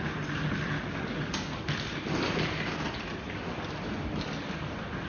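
Train station platform noise: a steady low hum and rumble from trains, with scattered clicks and a sharp knock just over a second in.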